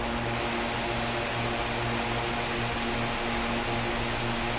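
Steady electrical hum over a constant hiss: workshop room tone, with no distinct tool or engine sounds.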